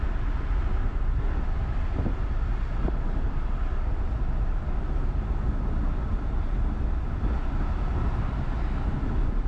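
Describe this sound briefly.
Steady road and engine noise heard from inside a moving car's cabin: a constant low rumble with a hiss of tyres and wind over it.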